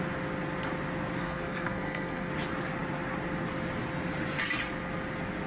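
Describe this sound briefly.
Vertical cardboard baler's motor humming steadily with a constant tone.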